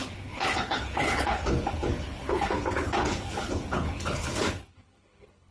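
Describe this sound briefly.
Irregular metallic knocks and clanks from a steel ARB winch bumper, hung from an engine hoist, being shifted and nudged into place against the frame brackets.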